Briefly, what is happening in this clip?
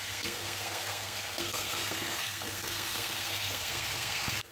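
Chopped bitter gourd, onion and tomato sizzling in hot oil in a kadai while a metal spatula stirs and scrapes through them.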